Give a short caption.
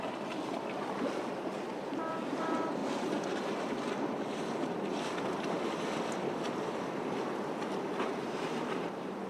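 Steady rushing wash of water.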